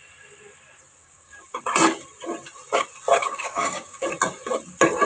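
Chopped onions frying in hot oil in a nonstick saucepan, stirred with a spatula. After a faint sizzle, the spatula starts scraping and knocking against the pan about one and a half seconds in, in repeated quick strokes over the sizzle, as the onions are browned.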